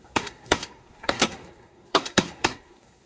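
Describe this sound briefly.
A volley of shotgun shots from several hunters firing at ducks in flight.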